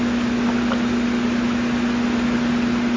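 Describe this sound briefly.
A steady low hum on one pitch over quiet room noise.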